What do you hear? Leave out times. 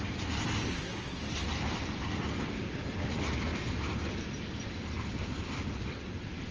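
A freight train of tank wagons approaches and passes close by. First comes a steady high whine that grows louder.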